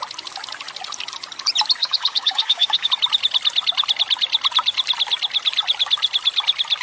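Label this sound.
lovebird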